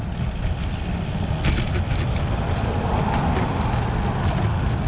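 Wind buffeting a chest-mounted camera's microphone on a moving road bike: a steady low rumble with a hiss of air and road noise above it, and a few faint clicks.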